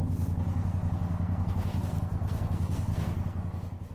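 Motorcycle engine idling with a steady, even low pulse, starting to fade out near the end.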